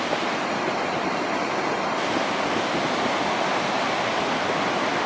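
Ocean surf breaking steadily on a beach, with wind blowing across the microphone.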